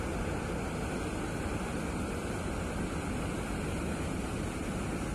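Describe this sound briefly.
Heavy ocean surf.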